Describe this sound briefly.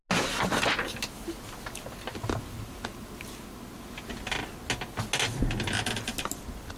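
Irregular clicks, taps and rustles of handling at a computer desk.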